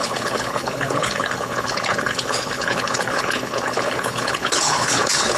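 Coconut-milk stew of bamboo shoots bubbling steadily in a stainless-steel pot on the stove, with a brief louder sound about four and a half seconds in.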